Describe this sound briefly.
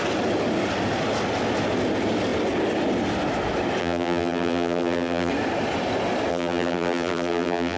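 HŽ series 2062 diesel locomotive running steadily as it approaches and passes.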